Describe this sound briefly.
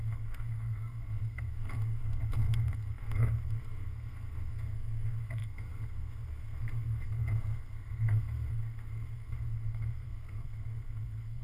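An off-road 4x4 driving over a rough dirt trail: a steady low engine and drivetrain rumble, heard through a bonnet-mounted camera, with a few sharp knocks as the vehicle jolts over the bumps.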